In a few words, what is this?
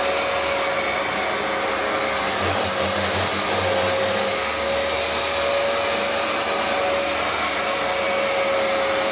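carpet washer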